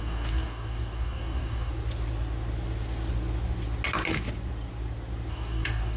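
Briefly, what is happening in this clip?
Scattered light clinks and taps of a table knife against a glass butter dish.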